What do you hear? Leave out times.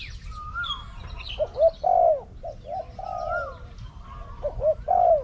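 Spotted doves cooing.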